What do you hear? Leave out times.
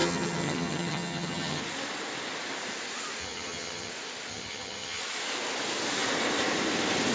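Ocean surf breaking and washing up a sandy beach, the rush of water swelling and fading several times.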